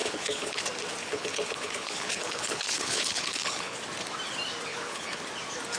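Pen scratching on notebook paper and pages rustling as someone writes, a quick run of small scratches and rustles that thins out after about four seconds.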